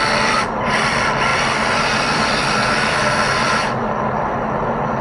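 LEGO Technic Liebherr R 9800 excavator's Powered Up electric motors whirring through its gear trains as the upper body slews round, with a brief break just under a second in. The motor noise stops about four seconds in, leaving a fainter steady noise.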